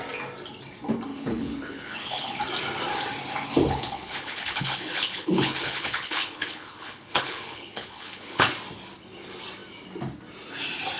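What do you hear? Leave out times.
Double-edge safety razor (Rex Supply Co. Ambassador) scraping through stubble in quick, short strokes.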